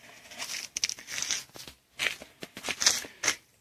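Irregular rustling and crinkling of material being handled close by, in short uneven bursts, the loudest coming about two to three seconds in.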